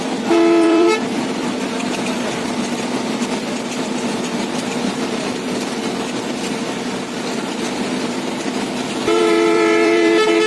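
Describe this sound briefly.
Loud two-note bus horn sounding in a long blast.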